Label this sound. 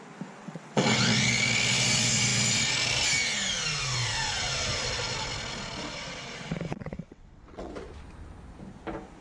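miter saw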